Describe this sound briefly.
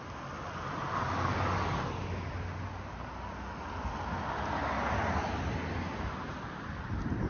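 Two cars passing close by on the road, their tyre and engine noise swelling and fading.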